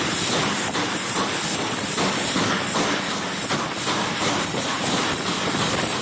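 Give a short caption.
Spokane, Portland & Seattle 700 steam locomotive heard from its cab.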